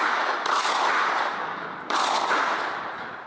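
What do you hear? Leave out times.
Three shotgun shots at a running wild boar.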